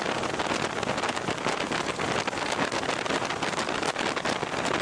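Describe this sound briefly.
Steady rush of wind and road noise from a vehicle cruising at highway speed, with a low engine hum underneath.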